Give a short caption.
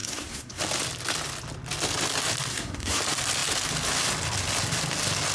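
Clear plastic garment packaging crinkling and rustling as a packed suit is lifted out of its box and handled.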